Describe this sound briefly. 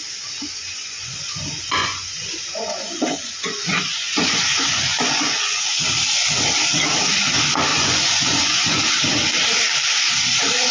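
Chopped spinach sizzling in hot oil in a kadhai while a steel spatula stirs it, scraping and tapping against the pan.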